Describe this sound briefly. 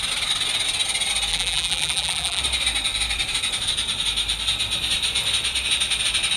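Live-steam 16mm-scale garden railway locomotive running on 32mm gauge track: a steady hiss of steam with the rattle of the loco and wagon over the rails.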